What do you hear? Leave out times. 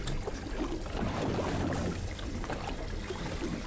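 Wind on the microphone and water lapping against a small fishing boat's hull, with scattered short knocks and splashes.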